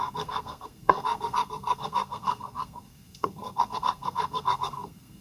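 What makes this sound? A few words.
coin scratching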